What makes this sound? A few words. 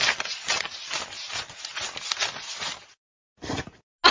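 laughter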